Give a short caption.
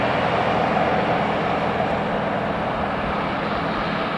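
Passenger train running away on the line: a steady rolling noise of wheels on rails that slowly fades.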